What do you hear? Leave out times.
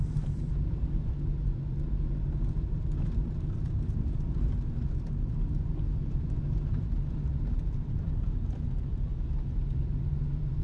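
Steady low drone of a car driving on a wet road, heard from inside the cabin, with the engine's even hum underneath.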